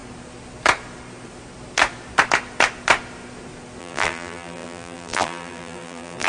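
A series of sharp, short snaps, about a dozen at uneven intervals, several coming in quick runs about a third of a second apart.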